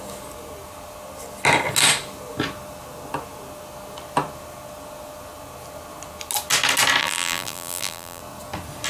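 Plastic K'nex pieces clicking and clattering as they are handled and snapped together. There are two sharp clicks about one and a half seconds in and a few lighter ones, then a longer clatter of parts around seven seconds.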